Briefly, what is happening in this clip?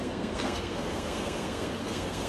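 Sea water lapping and washing against a rocky shoreline: a steady, even wash of small waves.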